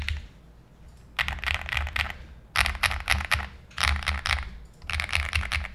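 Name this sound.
mechanical keyboard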